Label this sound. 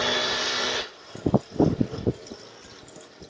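leaf blower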